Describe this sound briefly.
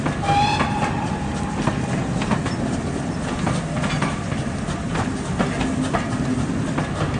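A train running along the rails.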